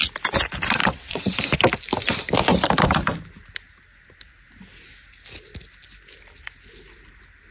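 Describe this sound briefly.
A thin hand tool scraping and chipping into hard, gravelly soil, with loose grit crunching and falling away: a few scrapes early on.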